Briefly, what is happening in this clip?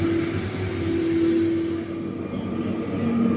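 Rail maintenance-of-way track machine running along the track and moving away.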